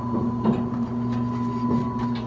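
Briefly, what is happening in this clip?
Steady mechanical hum from the oil well's pumping equipment, with a few light knocks and clicks scattered through it.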